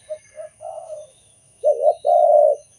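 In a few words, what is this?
spotted dove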